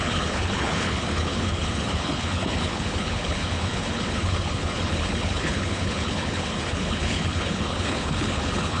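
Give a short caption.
Sunnen pin-fitting hone running with a steady electric-motor hum and faint whine.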